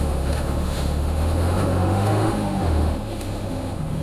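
Vehicle engine running under load with a low drone, revving up and easing off about two seconds in, then dropping back a second later.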